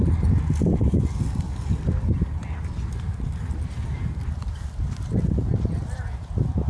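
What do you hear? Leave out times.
Horse walking on soft arena dirt, its hoofbeats dull irregular thuds.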